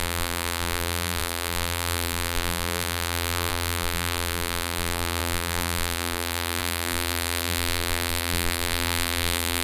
Botanischer Garten, Philosophenweg, Oldenburg - tropical house
short walk within the small tropical house of the Botanischer Garten, Oldenburg.
(Sony PCM D50, OKM2)
Germany